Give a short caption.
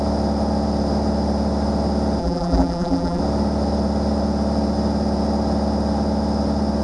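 Single-engine light airplane's engine and propeller running steadily in cruise, an even, unchanging drone heard from inside the cockpit.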